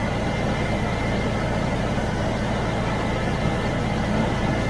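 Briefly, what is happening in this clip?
MAN TGX truck's diesel engine running steadily under road noise, with a faint high whine coming and going in it.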